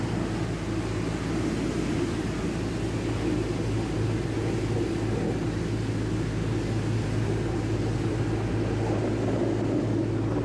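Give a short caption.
Automatic tunnel car wash heard from inside the car: a steady, muffled rumble of water spray and wash brushes working over the car's body.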